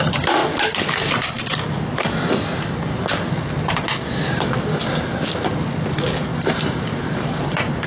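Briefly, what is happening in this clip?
Irregular clicks and taps of hand work on a small Briggs & Stratton engine as its air filter is taken off.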